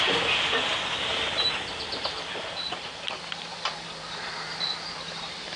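Outdoor wetland ambience: a steady hiss with a few faint, short, high chirps of distant birds, scattered clicks with a sharp one about three seconds in, and a low steady hum from about halfway on.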